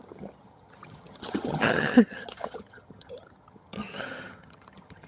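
A small hooked pike splashing and thrashing at the surface as it is played in close to the bank. There are two bursts, the louder about two seconds in and a shorter one about four seconds in.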